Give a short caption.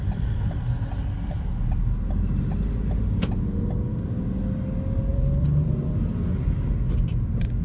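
Car engine and road rumble heard from inside the cabin while driving.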